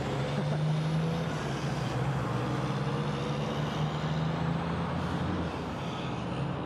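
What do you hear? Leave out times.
Diesel semi-truck engines running as tractor-trailers pull away.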